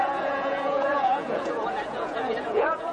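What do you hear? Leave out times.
Several men's voices at once, chanting in held and gliding notes mixed with talk.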